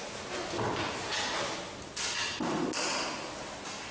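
Small handling noises from pupils working at their desks: scattered rustles and a few light knocks, the sharpest a click about three seconds in.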